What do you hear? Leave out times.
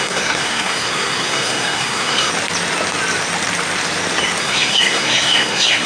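Light rain falling steadily on flooded ground and banana leaves.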